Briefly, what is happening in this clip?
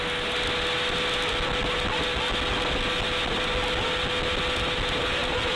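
Evinrude 70 hp outboard motor running steadily at speed, pulling a towed tube, with a steady engine tone under a loud rush of water and air.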